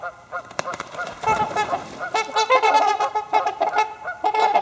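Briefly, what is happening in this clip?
Trumpeter swans calling as a group: repeated honks in bouts separated by short pauses.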